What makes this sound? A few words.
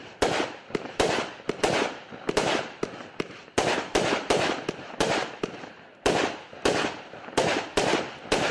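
firework cake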